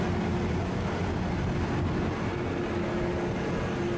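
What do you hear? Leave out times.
Class 158 diesel multiple unit's underfloor diesel engines working under power as the train pulls along the platform, a steady engine drone with wheel and rail rumble as the carriages pass.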